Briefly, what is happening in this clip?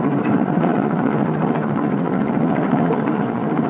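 Dake power hammer running, its doming dies striking a sheet of metal with rapid short strokes, thousands of beats a minute, as the sheet is moved between them to form a dome. The hammering is steady and even.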